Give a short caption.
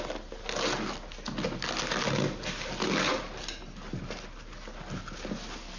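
Paper packaging being torn and crumpled open, in several short rustling bursts.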